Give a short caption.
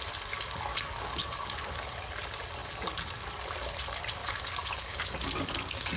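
An egg frying in hot oil in an aluminium pot, sizzling and crackling with many small pops, the sizzle growing steadily louder.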